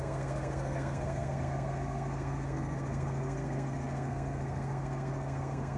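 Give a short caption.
Helicopter cabin noise in flight: the engine and rotors droning steadily under a strong low hum.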